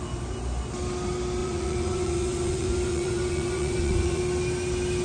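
Steady mechanical whine over a rumbling hum of running machinery, with one steady tone that comes in strongly about a second in.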